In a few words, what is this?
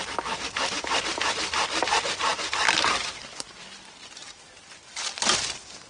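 hand saw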